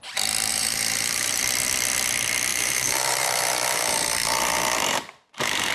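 Milwaukee M12 Fuel cordless drill running at full speed, boring a 1/2-inch spade bit (Irwin Speedbor) through a 4x4 of weathered wood with a steady loud whirring. It drops out for a moment about four and a half seconds in, then runs on. The bit bores through quickly.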